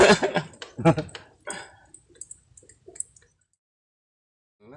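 A man's voice speaks briefly, followed by a few faint small clicks and a second or so of dead silence before quiet talk starts again near the end.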